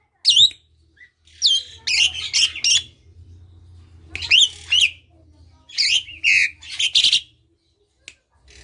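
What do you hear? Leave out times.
Javan pied starling (jalak suren) singing at close range.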